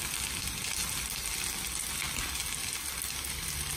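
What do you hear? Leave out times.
Bibimbap sizzling in a hot stone pot (dolsot): a steady, faint hiss scattered with many small crackles and pops as the rice and toppings sear against the hot stone.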